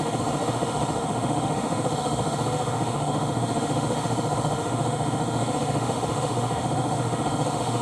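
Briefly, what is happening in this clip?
An engine idling steadily, an even hum that does not change in pitch or level.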